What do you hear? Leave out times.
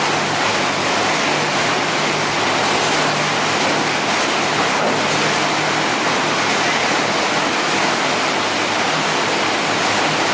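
Steady background hiss.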